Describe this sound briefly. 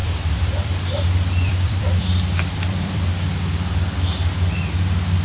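Pond-side ambience: insects buzzing steadily, with a few short bird chirps scattered throughout, over a steady low rumble that is the loudest sound.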